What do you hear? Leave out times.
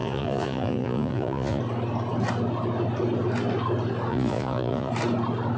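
Woven plastic packaging sack being pulled and torn open by hand.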